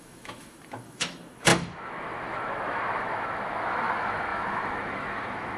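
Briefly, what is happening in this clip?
A few light clicks and knocks.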